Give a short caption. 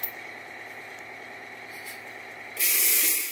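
Big diesel engine of a heavy military truck (HEMTT) running steadily as it takes up a tow chain.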